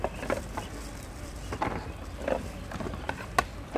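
Spoons and dishes clinking faintly as food is served onto plates: an irregular scatter of short clicks and light knocks.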